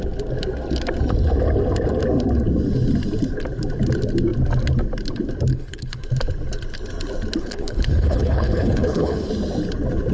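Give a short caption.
Underwater sound through the camera's housing: scuba regulator breathing, with exhaled bubbles rumbling and gurgling in long swells, and many scattered sharp clicks.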